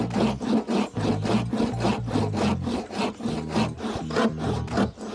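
Hand saw cutting across a thick bamboo pole, a steady back-and-forth rasp at about three strokes a second.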